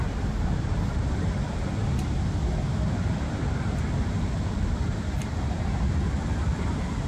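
A steady low outdoor rumble, with three faint sharp clicks from garden scissors snipping water spinach stems.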